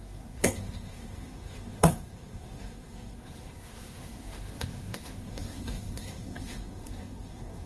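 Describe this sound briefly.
Ground pork sizzling in a wok as a spatula stirs and scrapes it, with a few sharp clacks of the spatula against the wok.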